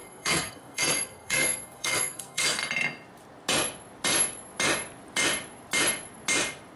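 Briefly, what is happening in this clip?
Hand hammer striking red-hot steel on a Peter Wright anvil while the bar is drawn down.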